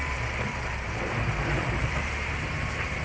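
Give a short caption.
A loaded dump truck's diesel engine idling steadily.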